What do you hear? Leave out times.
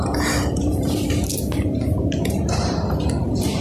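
Clothing-store interior ambience: a steady low hum with faint, indistinct voices and soft rustling.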